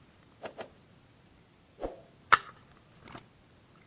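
A gun being handled and aimed: a few light clicks, a dull knock about one and a half seconds in and a single sharp crack just after it, then two more clicks.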